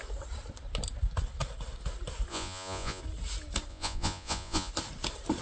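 Scattered small knocks, clicks and scrapes from hand block-laying work, with a metal bucket and concrete blocks being handled, over a low rumble of wind on the microphone.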